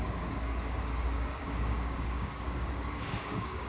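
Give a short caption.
ČD class 810 diesel railcar pulling out of the station.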